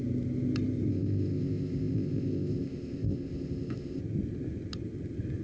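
Motorcycle engine running with a steady low rumble that eases and turns rougher about halfway through, with a few faint clicks.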